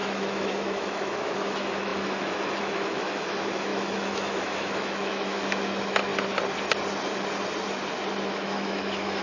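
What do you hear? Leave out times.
Steady low drone of ship machinery.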